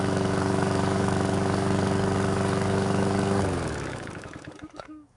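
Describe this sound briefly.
Small single-cylinder engine of a PowerSmart self-propelled walk-behind lawn mower running steadily while mowing grass. The engine note shifts abruptly in pitch and level a few times.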